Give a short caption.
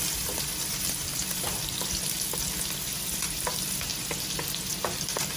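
Diced white onion sizzling steadily in melted butter in a nonstick pan, with small pops and clicks scattered throughout and a wooden spoon stirring it at times.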